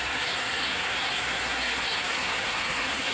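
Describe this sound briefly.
Diesel engine of a truck idling steadily at a closed level crossing.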